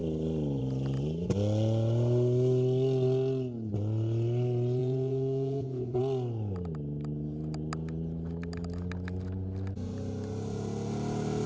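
Off-road rally 4x4's engine revving hard, its pitch climbing and falling back sharply at each of three gear changes in the first half. In the second half it runs on at lower, rougher revs with scattered clicks of flung stones and a rising rush of tyres spraying sand and gravel, loudest a couple of seconds before the end.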